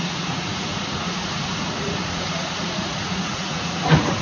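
Steady hiss of steam from a standing GWR steam locomotive, with a short, louder sound about four seconds in.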